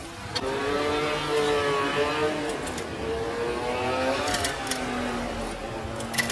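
An engine revving, its pitch rising and falling, with a few sharp clicks near the end.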